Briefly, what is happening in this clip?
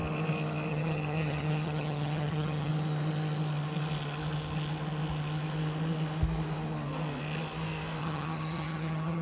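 CMB 26cc two-stroke marine engine of a Pacer 70 RC racing boat running at speed with its CMB header and exhaust, a loud, steady high-pitched drone that holds one note. The engine is on a very rich mixture for its first runs, kept well short of maximum revs.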